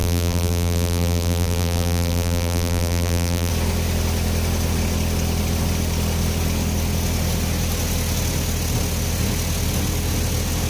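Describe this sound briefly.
Multicrop thresher running steadily at working speed while dry crop stalks are fed into it by hand: a loud, even machine drone from the spinning threshing drum, fans and drive.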